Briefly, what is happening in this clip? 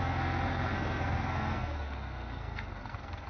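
Farm tractor's diesel engine running while its front loader works.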